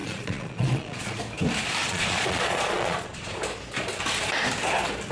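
Kitchen handling noise: a plastic bag rustling and light knocks as packets and a stand mixer are moved about, with a rustle lasting about a second near the middle.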